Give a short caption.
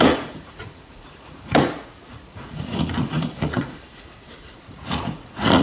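LEGO gorilla figure built from plastic bricks being walked and knocked on a tabletop: several separate knocks.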